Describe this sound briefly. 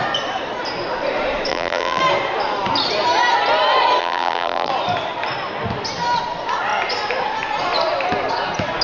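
Basketball game heard in a reverberant gym: many overlapping voices of players and spectators calling out, with a few thumps of the ball bouncing on the hardwood floor.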